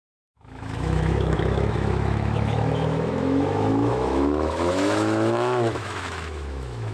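A SEAT Leon hatchback's engine starts sounding about half a second in. Its revs climb steadily for several seconds, then drop back sharply near the end and run on lower and quieter.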